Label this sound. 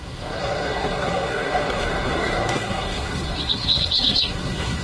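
birds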